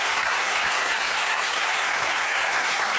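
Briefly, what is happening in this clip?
Studio audience applauding: steady, dense clapping from many hands.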